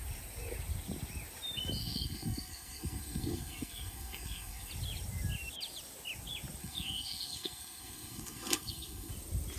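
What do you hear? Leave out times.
Wind gusting on the microphone as an uneven low rumble, with small birds chirping repeatedly in short high notes.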